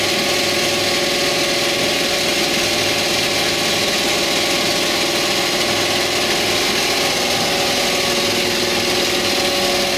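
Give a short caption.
Richpeace multi-needle rotary hook quilting machine running at full speed: a steady, rapid mechanical clatter from its row of needles and rotary hooks, with a steady tone underneath.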